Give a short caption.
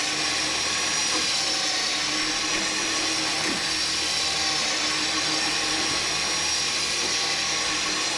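Electric trailer winch motor starts abruptly and runs with a steady whine, winding in its cable under load as it drags a non-running car up onto the trailer.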